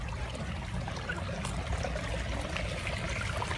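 Water trickling among rocks in a small garden stream, a steady splashing hiss, with a steady low rumble underneath.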